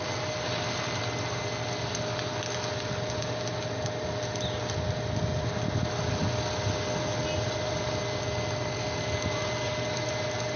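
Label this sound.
water spray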